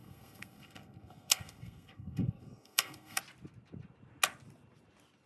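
Four sharp, separate clicks spaced unevenly over a low rustling.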